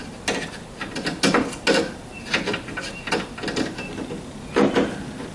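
A screw being started by hand with a screwdriver into a car's parking light and turn signal housing: a series of irregular clicks and scrapes, the loudest a little past four and a half seconds in.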